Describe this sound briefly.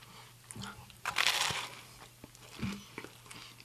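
Close-up eating sounds: a man biting into and chewing an egg salad sandwich, with crunchy bites and wet mouth clicks.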